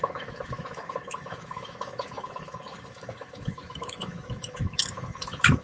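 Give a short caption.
Steady hum of the boat's motor while trolling, with water splashing against the hull and scattered light clicks.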